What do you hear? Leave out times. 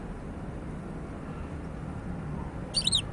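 European goldfinch singing.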